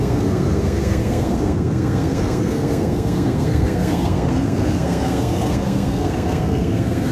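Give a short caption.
A field of sprint car V8 engines racing together on a dirt oval: a loud, steady din with several engine notes wavering up and down as the cars lap.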